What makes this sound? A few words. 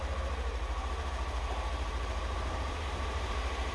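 UTV engine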